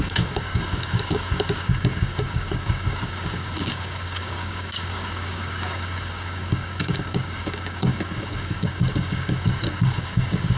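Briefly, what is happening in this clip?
Precision screwdriver turning tiny screws out of a smartphone's inner frame: irregular small clicks and sharp ticks of the bit and screws, with soft handling rustle, over a steady low hum.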